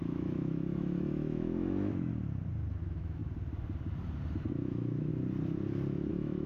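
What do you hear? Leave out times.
Motorcycle with a loud exhaust riding along, its engine note rising and falling again and again as the rider accelerates and backs off.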